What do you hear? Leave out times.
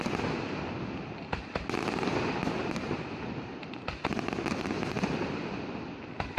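Aerial firework shells bursting overhead in a dense, rapid run of bangs.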